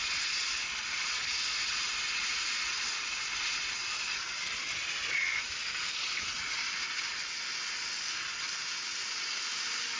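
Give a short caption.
Handheld MAPP-gas torch burning with a steady hiss while heating a copper pipe joint for soldering.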